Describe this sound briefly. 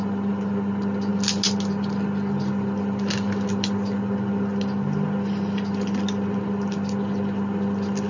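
A steady low hum at one even pitch with overtones, with a few short clicks and crunches of pizza being eaten scattered over it.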